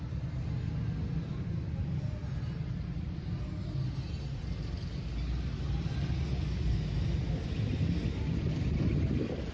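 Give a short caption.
City street traffic.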